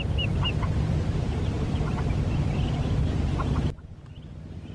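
Ducklings peeping in scattered short, high chirps over a steady low rumble. The background drops away abruptly about three and a half seconds in.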